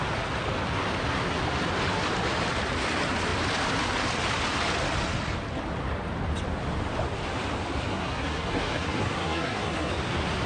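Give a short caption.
Rushing, churning water of an Intamin river rapids ride around the raft, with wind buffeting the microphone.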